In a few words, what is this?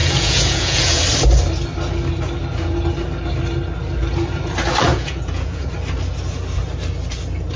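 household noise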